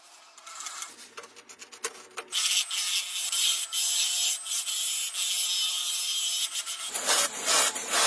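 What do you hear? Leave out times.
Woodturning chisel cutting a spinning wood blank on a lathe, a scraping hiss of the tool against the wood.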